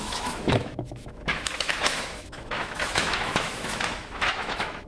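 Sheets of thin wrapping paper rustling and crinkling as they are handled close by, with irregular crackles and a few light knocks.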